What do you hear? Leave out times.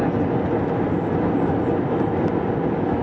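Steady cabin noise of an Airbus A320 airliner in flight on approach: the even drone of its engines and airflow, heard from inside the cabin by the wing.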